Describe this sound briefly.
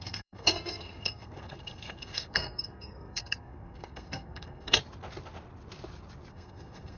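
Metal clinks and rattles of a four-way cross lug wrench working the lug nuts on a minivan's steel front wheel, in many short sharp clicks spread irregularly through the stretch.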